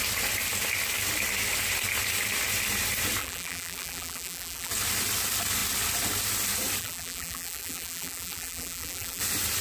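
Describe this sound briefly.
Chopped onions sizzling in hot oil in a frying pan while being stirred with a wooden spatula: a steady, loud frying sizzle.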